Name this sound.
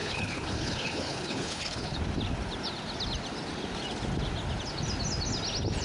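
wind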